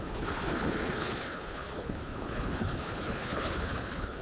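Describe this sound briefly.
Baltic Sea waves washing onto a sandy beach, a steady surf, with wind rumbling on the microphone.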